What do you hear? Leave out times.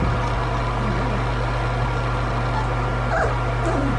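A litter of young puppies whimpering and squeaking.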